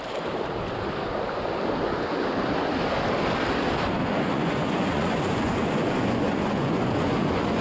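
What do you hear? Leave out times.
Whitewater rushing and churning around a kayak as it runs a rapid, heard close to the helmet-mounted microphone.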